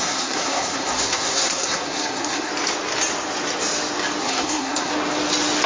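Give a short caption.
Large metal lathe turning a big steel cylinder under a heavy cut: a steady cutting noise over a constant hum.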